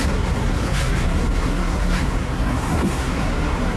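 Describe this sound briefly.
Inside a New York 6 line subway car slowing into an elevated local station: a steady low rumble from wheels on rail.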